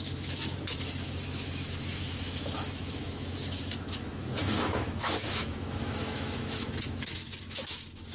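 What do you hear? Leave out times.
A steel tape measure blade fed by hand through a hole in a fiberglass bulkhead: scattered light clicks, scrapes and rattles.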